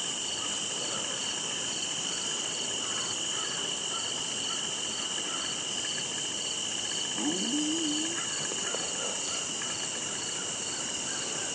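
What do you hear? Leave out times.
Insects chorusing in the evening: a steady high trill and hiss.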